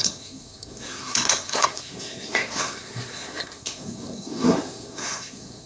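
Scattered light clicks and knocks, a few at a time with quiet gaps between, from handling an AK-47 rifle while clearing a jammed, torn cartridge case from the chamber.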